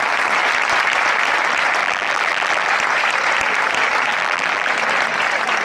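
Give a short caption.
Small audience applauding.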